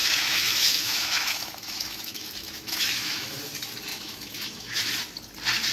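Kitchen tap running into a plastic colander while its contents are rinsed by hand, the splashing loudest at first, then quieter with a few surges.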